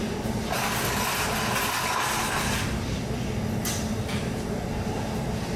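Off-camera clatter and rummaging in a kitchen drawer while a fork is fetched, then a single sharp knock about three and a half seconds in, over a low steady room hum.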